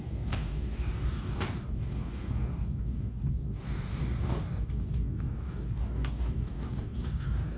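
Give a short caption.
Handling noise from a handheld phone being carried: a steady low rumble with scattered light knocks and rustles.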